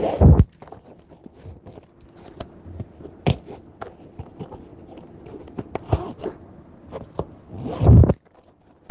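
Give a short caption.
Cobbler working on a shoe by hand: irregular scraping, rubbing and light clicks of tools on leather and sole, with four louder knocks spread through the stretch.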